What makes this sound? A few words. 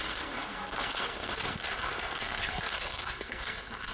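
rustling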